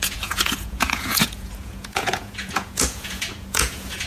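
Thick, glossy slime being stretched out of its plastic tub and pressed and folded by hand, making an irregular string of sharp clicks and pops, the loudest about three seconds in and near the end.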